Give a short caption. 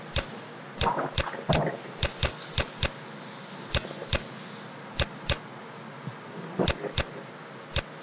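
A series of sharp, dry clicks from the device used to handwrite on a computer screen, spaced irregularly and some coming in quick pairs, as each pen stroke is put down and lifted.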